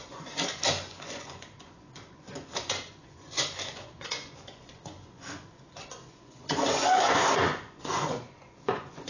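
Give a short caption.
Thin aluminium parts of a Trangia 25 cookset being handled and fitted together as the gas burner goes into the stove's windshield holder: repeated light clinks and knocks of metal on metal and on the table.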